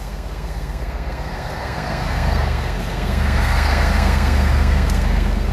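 Low, steady droning rumble that swells louder from about one and a half seconds in, with a hiss that rises to a peak around the middle and eases off: a drone laid over the footage, not a sound made by anything in the picture.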